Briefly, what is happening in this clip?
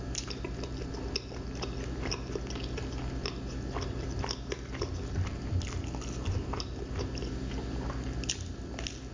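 Close-miked chewing of BBQ pizza, with irregular small mouth clicks, over a steady low hum.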